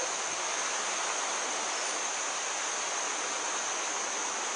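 Steady rushing of a stream, an even hiss with no breaks, with a thin steady high tone above it.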